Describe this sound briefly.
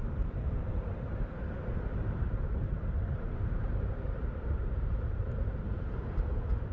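Steady loud rumble of city traffic and wind on the microphone during a bicycle ride.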